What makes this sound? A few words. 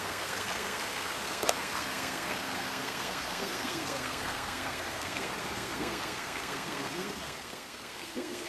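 creek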